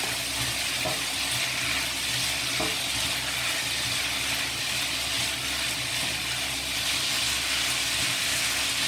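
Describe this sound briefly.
Shredded chicken, shiitake and preserved mustard stem stir-frying in oil in a nonstick wok.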